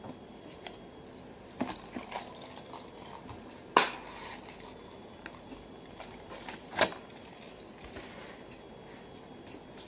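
Small knocks and handling noises of food and a drink cup being picked up and moved on a table: a few sharp taps, the loudest about three and a half seconds in and another about six and a half seconds in.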